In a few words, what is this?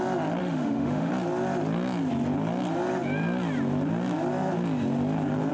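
UTV engine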